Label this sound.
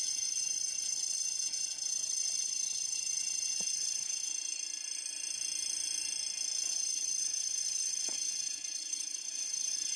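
whine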